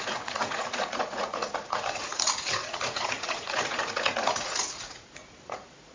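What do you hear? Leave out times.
Wire balloon whisk beating an egg into thick chocolate batter in a stainless steel bowl.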